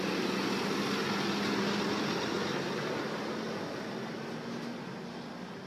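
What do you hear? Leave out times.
Diesel engine of a DAF tractor unit hauling two container trailers, running at low revs as the rig crawls past close by.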